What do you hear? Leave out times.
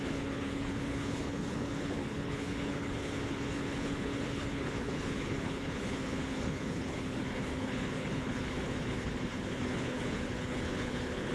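Kawasaki Z900 inline-four engine running steadily at highway cruising speed, heard from the rider's seat over wind rush.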